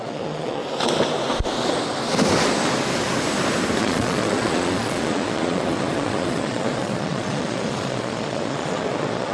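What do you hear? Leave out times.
Rushing water and surf from powerboats' wakes in rough inlet water, with wind on the microphone and the steady drone of boat engines.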